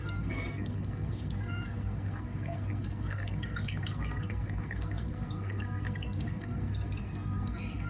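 Marine aquarium water trickling and dripping, with many small irregular splashes over a steady low hum.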